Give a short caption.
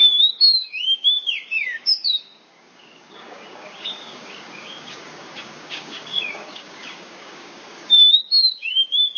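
Oriental magpie-robin (kacer) singing.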